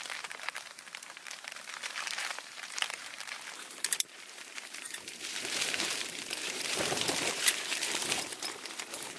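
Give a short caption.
Rain pattering on a basha tarp and canvas tent, heard from inside.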